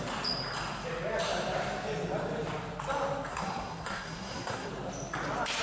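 Table tennis being played: a plastic ball clicking off paddles and bouncing on the table in an irregular rally rhythm, in a large hall.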